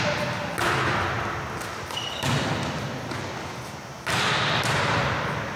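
A volleyball being hit during a serve-receive passing drill: five sharp smacks of hands and forearms on the ball, each followed by a long echo in the gym.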